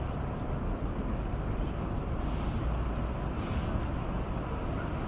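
Steady low rumble of wind on the microphone over general city background noise, with a few faint soft hisses.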